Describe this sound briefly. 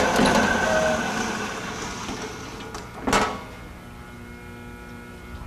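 Horizontal band saw running steadily, its blade cutting through a round metal bar.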